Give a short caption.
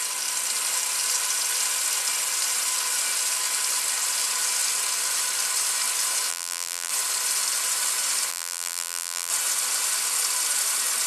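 1968 Kenmore top-load washer agitating a load in its wash cycle, the motor and agitator drive running steadily.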